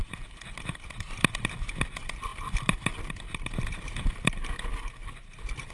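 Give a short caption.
Mountain bike rattling and knocking over a rough dirt trail on a fast descent, with a low rumble underneath.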